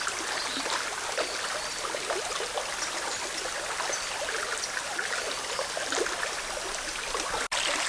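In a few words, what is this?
river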